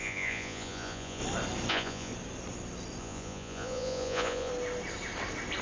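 Rainforest ambience: an insect trills in rapid high pulses at the start and again near the end, with a steady low whistle held for about a second shortly before the second trill. A single sharp click about two seconds in.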